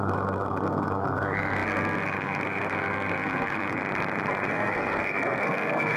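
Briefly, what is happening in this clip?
Shortwave AM reception through a software-defined radio: a steady hiss of static and noise over a weak, barely readable broadcast signal.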